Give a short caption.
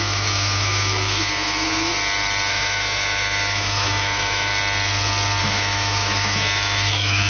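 Wahl electric hair clipper buzzing steadily while trimming a moustache and the hair under the chin.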